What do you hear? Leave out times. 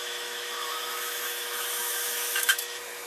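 Wood lathe running with a steady motor whine while a hand-held turning chisel cuts a small spindle piece in the chuck, giving a hissing scrape in three passes with pauses between. A few sharp clicks mark the tool touching and leaving the work.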